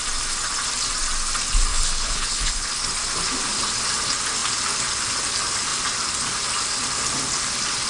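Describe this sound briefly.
Flour-coated chicken tenderloins frying in a pan of canola oil.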